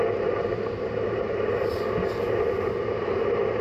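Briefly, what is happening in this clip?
Yaesu FT-710 HF transceiver's speaker giving steady rough static on the 10-metre band, threaded with faint steady whining tones: interference spikes from a solar inverter running under load.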